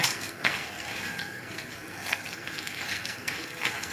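A hand kneading minced meat with egg and chopped herbs in a plastic bowl: soft, irregular squelching, with a couple of sharper clicks in the first second.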